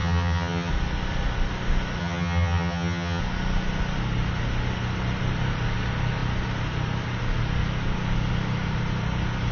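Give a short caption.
A motor running steadily with a low hum.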